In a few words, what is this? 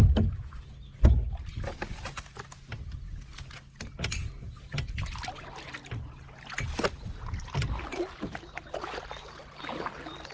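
canoe paddle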